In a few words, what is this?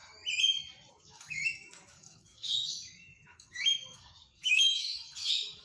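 parrot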